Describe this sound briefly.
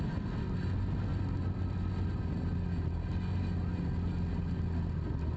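Polaris RZR 170 side-by-side's single-cylinder four-stroke engine running loud and steady under way, heard from on board with the jostle of rough ground.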